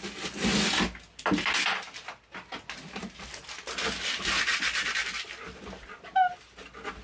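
Packing tape torn off a cardboard box, with two loud ripping pulls in the first two seconds, followed by a longer stretch of cardboard rubbing and scraping as the box flaps are worked open.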